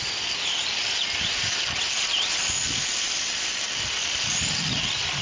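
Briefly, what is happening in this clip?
RC drift car's motor whining, its pitch rising and falling again and again as the car is driven and slid, with tyres squealing on asphalt.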